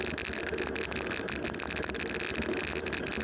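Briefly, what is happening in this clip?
Steady rattling and road noise from a bicycle rolling over pavement, picked up by a bike-mounted camera: a dense, continuous clatter of small knocks from the bike and the camera mount.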